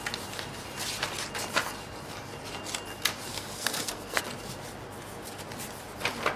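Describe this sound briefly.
Paper leaflets being leafed through and handled.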